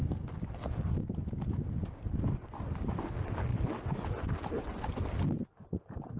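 Horses' hooves clip-clopping at a walk on dry dirt and sand, in an uneven run of thuds. The sound drops away sharply a little before the end.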